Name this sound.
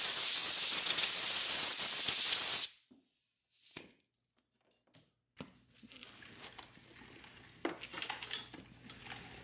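spray nozzle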